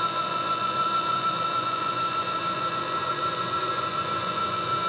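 CNC router spindle running steadily at speed: a constant high-pitched whine made of several steady tones.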